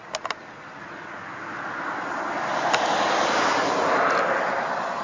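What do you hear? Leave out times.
Lufthansa Regional Embraer E-Jet's twin turbofan engines on final approach.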